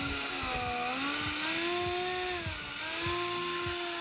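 Electric motor of a radio-controlled foam jet whining as its throttle is worked, the pitch sliding slowly up and down and then holding, over irregular low thumps.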